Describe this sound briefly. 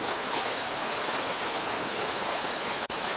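Torrential rain pouring down on foliage and water, a dense, steady hiss.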